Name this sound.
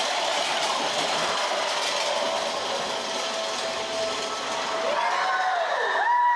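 roller coaster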